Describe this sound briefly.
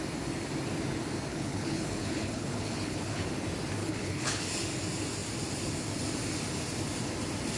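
Golden Laser fibre laser cutting machine cutting a metal sheet: a steady hiss over a low machine rumble.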